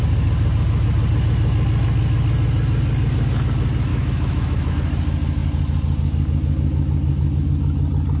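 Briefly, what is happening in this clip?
The pickup's swapped-in 2006 GM L59 5.3-litre V8 idling steadily through a leaky exhaust, with a few light clicks over it.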